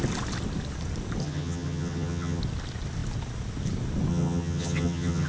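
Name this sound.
wind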